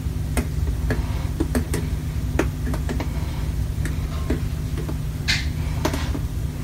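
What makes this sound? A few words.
canvas handling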